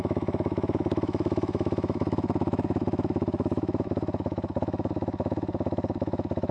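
Honda CRF250X dirt bike's single-cylinder four-stroke engine idling, a steady, fast, even pulsing.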